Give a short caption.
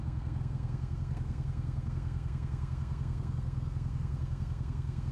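BMW R nineT's air/oil-cooled boxer twin slowing.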